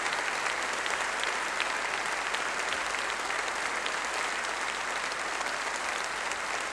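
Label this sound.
applause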